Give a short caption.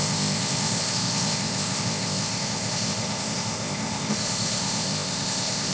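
Belt grinder running with a steel knife blade pressed against its abrasive belt: a steady grinding hiss over a low motor hum.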